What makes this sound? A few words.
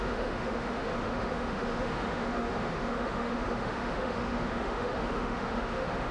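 machinery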